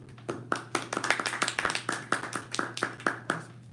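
A small audience clapping for about three seconds, starting about half a second in, some claps loud and close. A steady low hum runs underneath.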